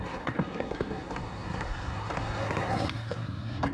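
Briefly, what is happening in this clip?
Skateboard being ridden: wheels rolling, with several sharp clacks of the board hitting the ground.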